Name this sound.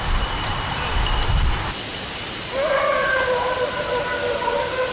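beagle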